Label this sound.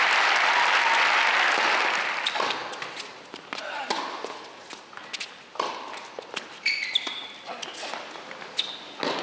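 applause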